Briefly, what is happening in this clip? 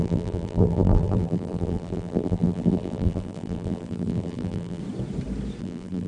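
Thunder.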